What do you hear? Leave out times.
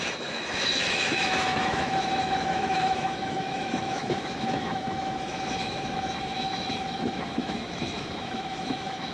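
Narrow-gauge steam train running, heard from a carriage: a steady rumble of wheels on track with irregular clicks and knocks.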